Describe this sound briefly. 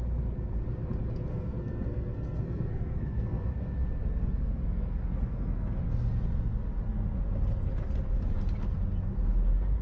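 Scania R500 truck's diesel engine running at town speed, heard inside the cab over a steady low road rumble.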